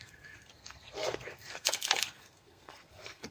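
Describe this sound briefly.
Long dead-wood poles dragged over the forest floor and laid against a shelter's ridge pole as rafters.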